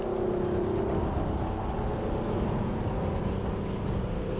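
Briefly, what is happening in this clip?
Wind buffeting the microphone of a bike-mounted action camera while riding.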